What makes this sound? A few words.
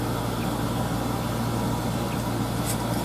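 machine hum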